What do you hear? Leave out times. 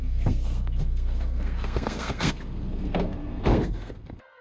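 Knocks and rustling of a body-worn camera as the wearer climbs out of a delivery van, over a steady low rumble.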